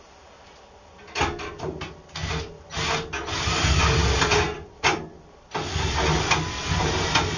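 A handheld power tool worked into wood: a few short bursts, then two longer runs of about two seconds each.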